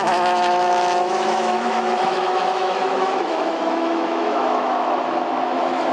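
Race car engines running at a steady pitch, with small shifts in pitch about three seconds in and again near the end.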